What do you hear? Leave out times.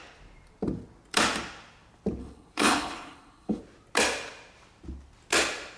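Hand staple gun firing staples through a plastic membrane into the timber window reveal.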